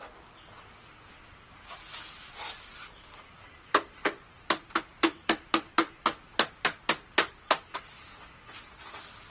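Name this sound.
tapping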